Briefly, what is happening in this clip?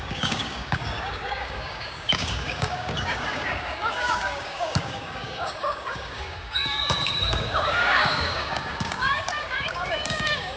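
Indoor volleyball rally: players shouting and calling to each other, with repeated sharp thuds of the ball being hit and landing on the court.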